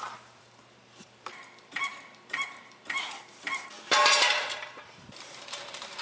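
Hydraulic floor jack being pumped with its long steel handle: five ringing metallic clinks about half a second apart, then a louder clatter of metal about halfway through.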